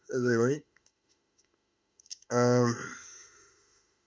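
A man's voice close to the microphone making two short murmured sounds, the second held and trailing off, with a few faint mouth clicks between them.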